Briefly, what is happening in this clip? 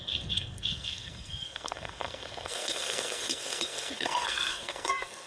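Hing kachori deep-frying in hot oil in a metal wok, sizzling.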